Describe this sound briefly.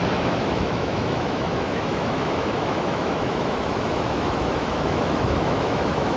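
Ocean waves breaking and washing up on the beach.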